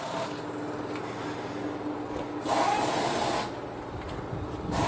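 A steady mechanical hum from a running motor, with a louder noisy burst about halfway through.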